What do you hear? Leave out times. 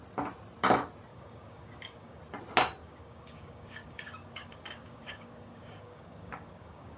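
Metal parts of a Stanley No. 120 block plane clicking and clinking as it is taken apart, with a few sharper knocks.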